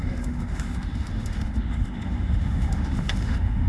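Wind buffeting the microphone as a steady low rumble, with a couple of faint clicks.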